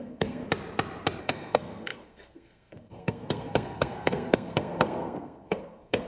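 Wood chisel struck with a hammer in quick light blows, about five a second, in two runs with a short pause near the middle. The chisel is paring wood off a stair carriage to square it where the tread-and-riser unit was binding.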